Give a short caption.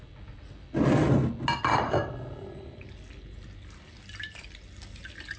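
Water dripping and trickling back into a bowl as soaked bread is squeezed out by hand, in scattered faint drips.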